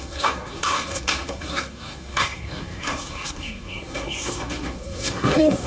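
Wax crayon scratching across paper in short, irregular strokes.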